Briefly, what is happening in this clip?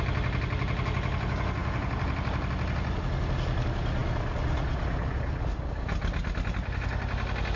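SAME tractor's diesel engine running steadily as it tows a trailer.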